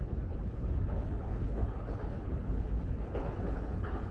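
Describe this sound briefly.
A Chicago 'L' elevated train crossing a steel truss bridge.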